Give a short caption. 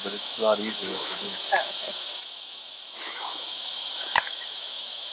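Steady high-pitched chorus of insects in the field.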